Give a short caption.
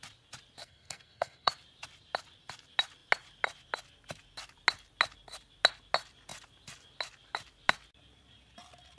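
Stone pestle pounding chilies and garlic in a stone mortar.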